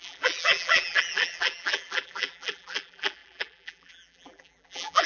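Rapid, high-pitched laughter, a fast run of giggling pulses about five a second, that fades out after about four seconds and starts again about a second later.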